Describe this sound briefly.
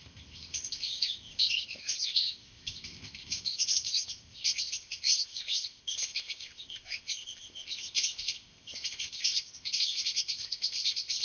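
A flock of young lovebirds chattering.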